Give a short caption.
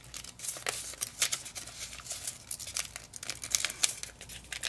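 Folded paper crinkling and crackling in quick, irregular clicks as fingers pinch and crease its many layers, working an origami pleat sink.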